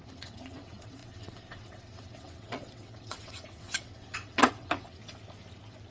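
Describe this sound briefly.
Metal spoon tapping and scraping against a small steel tadka pan as lumps of butter are knocked off into it: a few scattered light clinks.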